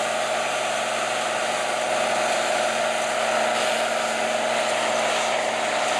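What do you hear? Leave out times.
International 6788 2+2 tractor's diesel engine running steadily as it pulls a Cyclo Air planter.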